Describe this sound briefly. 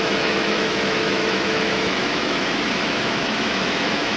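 Steady whir of a 70mm film projector and its film platters running in a cinema projection booth, with fan noise.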